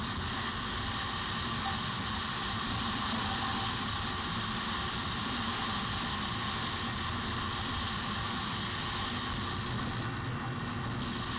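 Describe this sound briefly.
Two-stroke Arctic Cat snowmobile engines running at riding speed with track and rushing noise.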